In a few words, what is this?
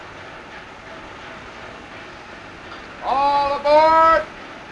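steam train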